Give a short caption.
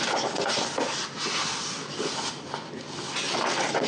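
Pages of a paperback coloring book being turned and pressed flat by hand: soft paper rustles with a few light taps, in several short bouts.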